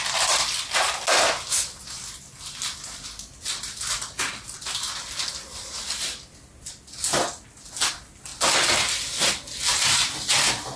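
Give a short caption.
Toy packaging handled by hand, crinkling and tearing in irregular rustles.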